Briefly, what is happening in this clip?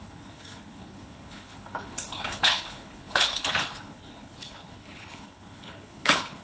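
Metal frame of a folding air walker exercise machine clanking as its legs are pulled apart and handled.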